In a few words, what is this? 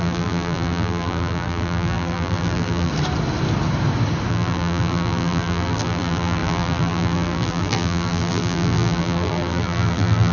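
traffic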